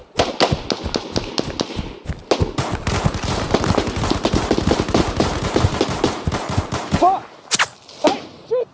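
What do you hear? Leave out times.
Battle sound.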